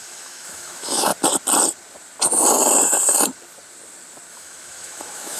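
Close-up breathy mouth and nose noises from a man eating noodles: a few short hissing rushes, then one loud rush about a second long near the middle.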